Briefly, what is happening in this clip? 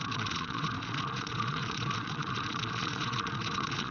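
Bicycle rolling along a snow-covered path.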